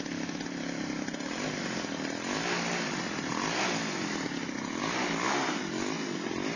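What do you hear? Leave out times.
Engine of a large radio-controlled L-19 Bird Dog scale model airplane.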